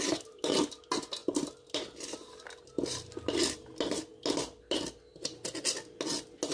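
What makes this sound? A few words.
spatula on wok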